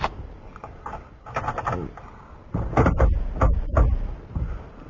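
Clicks and knocks from a Torx screwdriver and plastic dash trim being handled, loudest in a run of knocks about three to four seconds in.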